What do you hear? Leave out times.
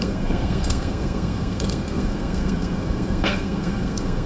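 Small sharp clicks and taps of drone frame parts and standoffs knocking together as the standoffs are hand-tightened onto a frame plate, four louder clicks spread through, the last the loudest, over a faint steady hum.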